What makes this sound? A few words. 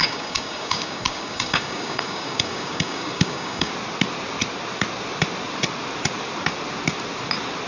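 mortar and pestle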